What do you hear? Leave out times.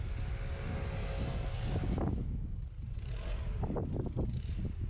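Travelling noise of a slow vehicle moving along a brick-paved street: a steady low rumble of wind on the microphone and tyres rolling.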